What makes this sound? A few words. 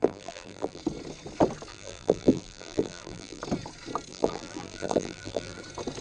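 water slapping hull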